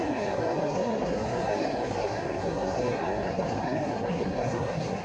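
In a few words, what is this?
freight train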